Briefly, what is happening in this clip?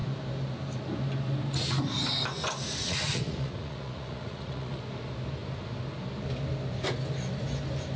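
CNC milling machine running with a steady low hum.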